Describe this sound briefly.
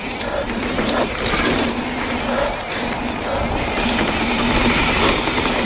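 Yeti SB130 full-suspension mountain bike riding down a dry dirt and granite trail: tyres rolling over dirt and rock while the chain and bike rattle continuously.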